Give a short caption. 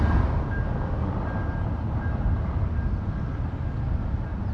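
Diesel commuter train passing.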